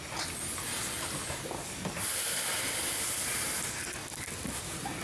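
A person breathing out hard for about two seconds after swallowing a drink, a breathy hiss, followed by a few faint short clicks.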